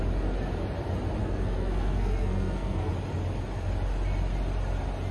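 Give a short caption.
Steady low mechanical rumble with a continuous hum.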